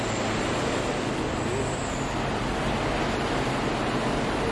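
Diesel coach engines idling: a steady low hum under a broad, even rush of noise.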